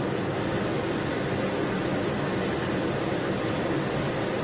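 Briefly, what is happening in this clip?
Sliced bell peppers and mushrooms sizzling in a steel wok over a gas burner.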